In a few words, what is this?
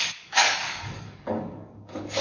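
power drill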